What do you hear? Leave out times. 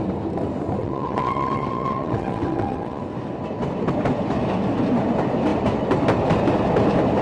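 Narrow-gauge slate wagons rolling along the track, clattering with repeated clicks from the wheels on the rail joints.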